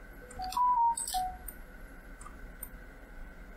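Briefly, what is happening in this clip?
Computer mouse clicking several times at uneven intervals as edges are picked one by one.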